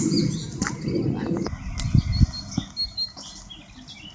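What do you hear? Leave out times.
Small birds chirping in the background.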